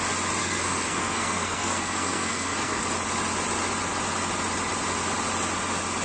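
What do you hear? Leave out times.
Swaraj 855 tractor's diesel engine running steadily under way on the road, a constant deep hum with a steady rush of wind and road noise over it.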